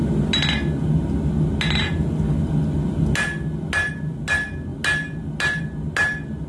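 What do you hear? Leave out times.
Hand hammer forging red-hot coil-spring steel on an anvil into a knife blade.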